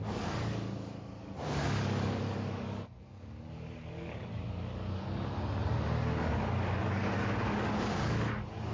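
Porsche 718 Boxster GTS's turbocharged flat-four engine accelerating and passing, in several short passes cut together, the revs climbing within each pass and the sound swelling as the car comes close.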